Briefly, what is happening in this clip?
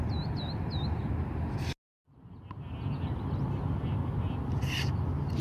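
Tennis ball bounced a few times on a hard court.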